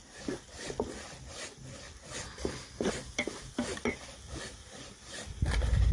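Wooden spoon stirring a steaming metal pot of vegetable sauce, with scattered light knocks and scrapes against the pot's side. A low rumble comes in near the end.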